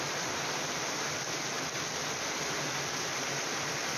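Heavy rain pouring steadily onto a flooded paved yard and trees: a dense, even hiss of falling water.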